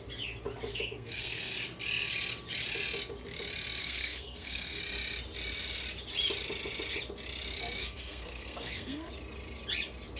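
Many caged small birds chattering and squawking together in dense, choppy bursts, with a steady low hum underneath.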